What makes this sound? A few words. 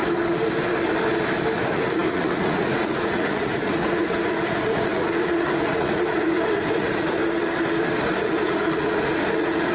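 freight train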